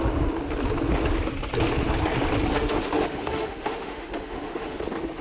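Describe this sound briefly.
Electric mountain bike being ridden over a rough trail: constant rumbling and rattling from tyres and frame over bumps.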